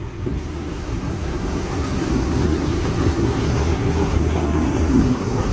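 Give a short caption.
Engine of a small motorised Jikkoku-bune canal tour boat running as it passes close below.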